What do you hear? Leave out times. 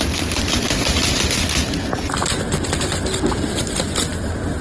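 Knife blade cutting and prying at a clump of grass stems and roots in the soil.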